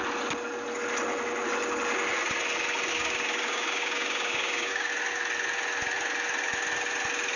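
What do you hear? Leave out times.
Drill press running with a large Forstner-style bit boring holes in a wooden saw-handle blank: a steady motor hum under the rasping of the bit cutting into the wood.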